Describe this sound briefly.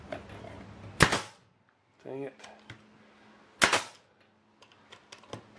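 Pneumatic nail gun firing nails into pressure-treated wood boards.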